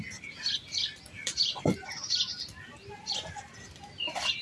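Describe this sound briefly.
Wood fire crackling and popping in a clay mud stove, with thin dry sticks being snapped and pushed in, and birds chirping in the background.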